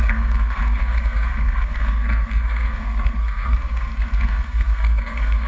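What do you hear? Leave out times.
A four-wheel-drive vehicle driving slowly down a rough dirt forest track: a steady, loud low rumble of engine and tyres, with occasional sharp knocks as it jolts over stones and ruts.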